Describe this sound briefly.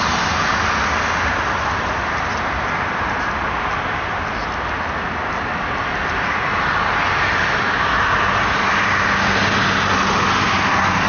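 Jet engine noise from an Ilyushin Il-76TD-90VD's four PS-90A-76 turbofans on the landing roll.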